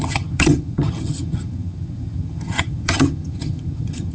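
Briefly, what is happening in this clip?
2022 Panini Donruss football trading cards being flipped through by hand, each card snapping and sliding off the stack in short, sharp clicks at irregular intervals.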